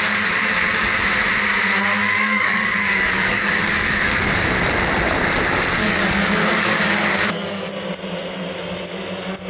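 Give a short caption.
Octocopter's electric motors and propellers buzzing as it flies, the pitch rising and falling with the throttle. It is loud and close for most of the time.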